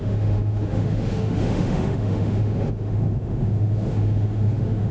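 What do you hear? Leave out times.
Steady loud rumble and wind noise inside a moving Ngong Ping 360 cable car cabin travelling along its cable.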